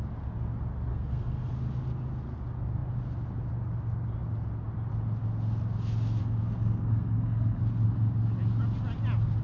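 Paramotor engine and propeller running with a steady low drone that grows louder over the second half, as the paramotor is powered up for take-off.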